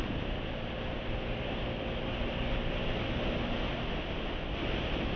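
A steady, loud rumbling noise with a faint hum running through it.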